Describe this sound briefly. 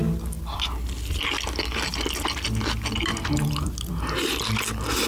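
Eating sounds of a mouthful of rice: wet chewing and mouth noises, with a few sharp clicks and scrapes of a spoon and chopsticks.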